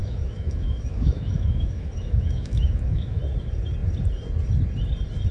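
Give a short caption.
Outdoor ambience: a fluctuating low rumble of wind on the microphone, with many faint, quick bird chirps repeating in the background.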